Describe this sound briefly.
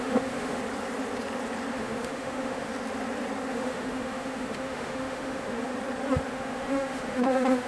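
Steady dense buzzing of a honeybee colony as its comb is handled and set into a wooden hive. Scattered sharp knocks of wooden hive frames being handled break in.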